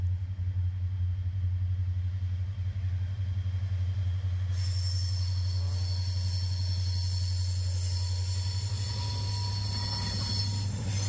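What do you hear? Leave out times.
A freight train led by a five-unit EMD diesel consist rolls past with a steady, heavy engine drone.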